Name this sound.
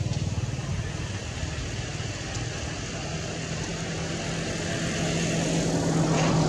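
engine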